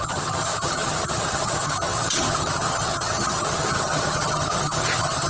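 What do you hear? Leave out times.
Hand tools striking the steel steering knuckle of a truck.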